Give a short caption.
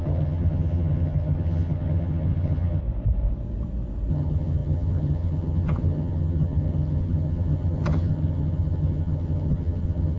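Low, uneven rumble of wind buffeting the microphone on an open rooftop, with scattered clicks.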